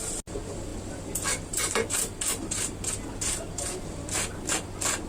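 Kitchen tongs picking crispy air-fried chicken wings out of the air fryer basket: a run of faint clicks and crisp scrapes, about three a second, starting about one and a half seconds in.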